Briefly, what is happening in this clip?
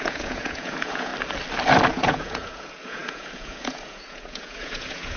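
Mountain bike riding down a dirt forest trail: tyres rolling over dirt and roots, with the bike's chain and parts rattling and clicking over the bumps.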